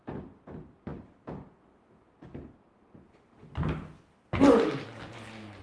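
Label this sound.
body impact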